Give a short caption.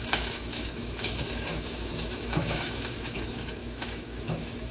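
Garlic cloves sizzling in hot oil in a small saucepan, with a steady hiss and scattered crackles, while a silicone spatula stirs them. The garlic is being browned for the tempering.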